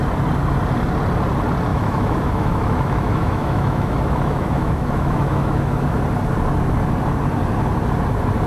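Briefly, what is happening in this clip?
Steady low engine drone with an even humming tone, unchanging throughout and with no distinct events.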